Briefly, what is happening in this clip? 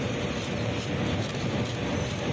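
A steady workshop din with a continuous hum under it, and the dense rattle and clink of coiled glass bangles being handled and rubbed against one another.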